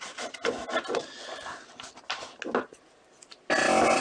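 A stack of hockey trading cards being handled by hand: cards sliding and rustling against each other with light clicks and taps as the stack is squared and moved. A louder rustle comes near the end.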